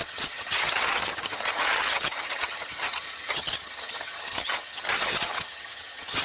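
Scattered sharp clicks and knocks at uneven intervals, mixed with a few short shuffling scrapes and footsteps on loose dirt, from a person handling tools and lumber.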